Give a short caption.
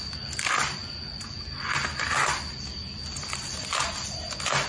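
Layered plastic parcel wrapping crackling and snapping as a cutter knife slits and pulls it open: a series of sharp, irregular crackles, sometimes in quick clusters.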